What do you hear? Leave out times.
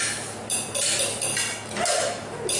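Forks clinking and scraping against plates as two people eat noodles, many short, sharp clicks throughout.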